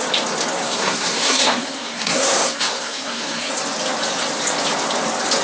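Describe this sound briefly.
Handheld shower head spraying water in a steady hiss.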